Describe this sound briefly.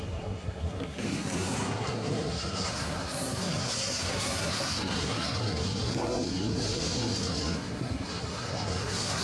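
Double-stack intermodal well cars rolling past at close range: a loud, steady rumble of steel wheels on rail.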